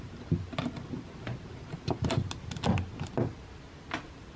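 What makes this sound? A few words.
power plug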